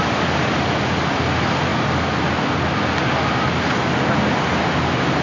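Steady rush of surf breaking on the beach.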